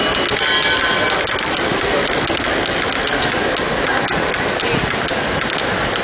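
Footsteps of many people walking on stone paving: irregular sharp clicks and taps of shoes and sandals, several a second. A brief high pitched sound rings out in the first second.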